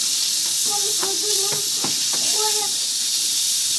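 Steady hiss of steam escaping from a pressure cooker's valve on a small wood stove, with a few sharp crackles from the wood fire in the middle.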